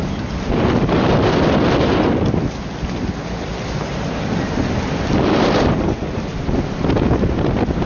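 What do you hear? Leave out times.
Wind buffeting the microphone in gusts, a loud rumbling rush that swells and dies away irregularly.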